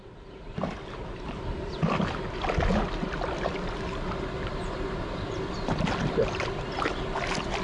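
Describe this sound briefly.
Water splashing and sloshing as a hooked redtail catfish (pirarara) thrashes at the surface close to the bank, with several sharp splashes.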